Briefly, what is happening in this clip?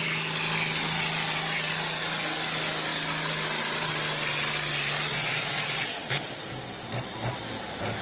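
International Harvester tractor's turbocharged diesel engine at full throttle, pulling a weight-transfer sled down the track.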